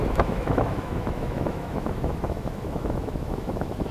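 Fireworks between shell bursts: the low rumble of a burst dying away, with scattered small crackles and pops and wind noise on the microphone. A new shell cracks right at the end.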